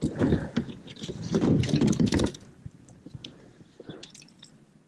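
Kayak paddle dipping and splashing in the water for about two seconds, with water dripping off the blade, followed by faint small clicks of handling gear.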